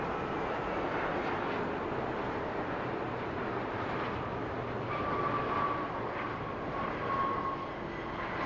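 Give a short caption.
Airbus A330-323 airliner's Pratt & Whitney PW4000 turbofans passing at the runway.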